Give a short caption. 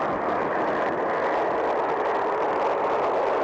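Jet engines of a low formation of MiG fighter jets flying past.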